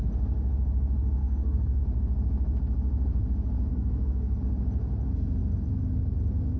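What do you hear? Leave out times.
A car's engine and road noise heard while driving.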